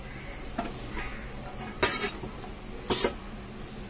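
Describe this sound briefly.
A metal spoon scraping and clinking against a pressure cooker pot and a stainless steel plate as cooked rice is scooped out and served. There are a few soft knocks.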